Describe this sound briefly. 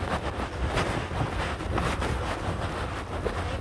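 Wind buffeting the phone's microphone: a steady low rumble with faint scattered ticks and no clear rhythm.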